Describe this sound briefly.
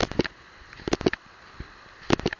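Shallow surf washing steadily onto the sand, broken by several clusters of sharp crackling knocks close to the microphone.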